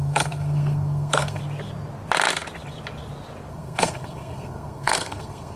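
Finger flicks of the propeller on a small vintage Cox glow engine: five sharp snaps about a second apart, the third the loudest, without the engine catching. A low steady hum fades out about one and a half seconds in.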